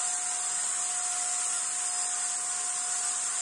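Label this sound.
paint sprayer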